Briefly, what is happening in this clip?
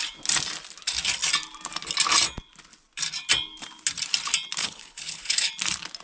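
Irregular run of metallic clattering and scraping strokes, some with a faint ring, like metal pots, dishes or utensils being handled.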